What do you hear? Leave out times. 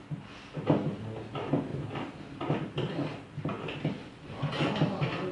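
Light clicks and knocks from handling a metal welding jig as a PVC waterstop strip is fitted into it and the clamp is worked.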